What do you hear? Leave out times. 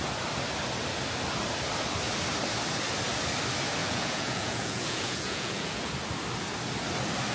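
Aira Force waterfall in full spate after heavy rain.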